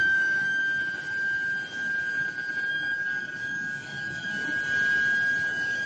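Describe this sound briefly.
Medium-frequency induction billet heater giving a steady high-pitched electrical whine that creeps slightly up in pitch, over the running noise of the heating line's roller drives.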